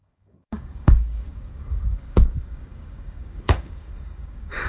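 Three loud slaps about 1.3 seconds apart: a person's hand and a large white dog's paw slapping down on a padded stool as they take turns, a hand-and-paw stacking game.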